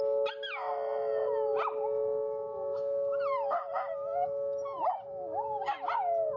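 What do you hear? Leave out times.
Miniature schnauzers howling along with a tornado siren. The dogs' wavering howls rise and fall over the siren's steady chord of two held tones.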